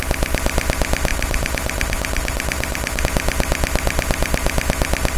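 Steady electrical buzz on the soundtrack, pulsing evenly about ten times a second across all pitches, like signal interference or hum with no program audio.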